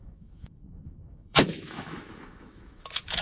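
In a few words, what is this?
rifle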